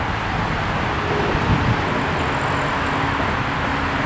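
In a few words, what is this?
road traffic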